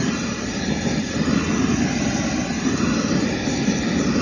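Handheld propane torch blowing a steady flame into lump charcoal to light it.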